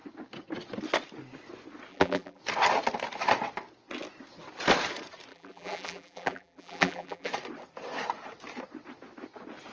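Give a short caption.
Irregular clattering and clinking of hard objects being handled and set down, with knocks and scrapes at uneven intervals.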